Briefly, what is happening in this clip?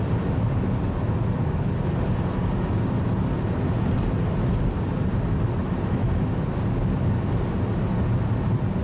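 Steady low rumble of a car cruising at highway speed, heard from inside the cabin: tyre and road noise.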